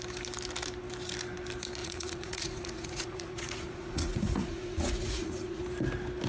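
Handling noise: a small plastic accessory clicking and rustling in the hands, then hands rummaging in a cardboard box of packed accessories, with a few soft knocks about three and a half to five and a half seconds in. A steady faint hum runs underneath.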